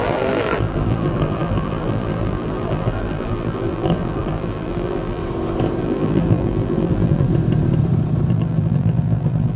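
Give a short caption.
Motorcycle engine running under way with wind noise, a steady low drone.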